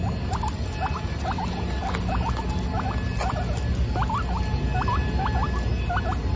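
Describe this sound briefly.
Guinea pigs crunching and chewing hard pellets from their bowls, a dense, fast patter of little crunches.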